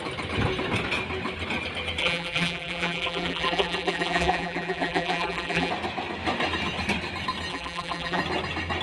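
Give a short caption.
Komatsu hydraulic excavators working, their diesel engines running steadily under a dense, irregular clatter of knocks and scraping from buckets digging and dropping soil and rock.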